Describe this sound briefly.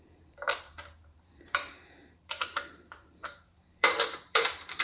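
Nut driver clicking against the valve cover bolts of a Chevy 305 small-block as they are snugged down with very little pressure, so the valve cover doesn't dent. Scattered sharp metal clicks.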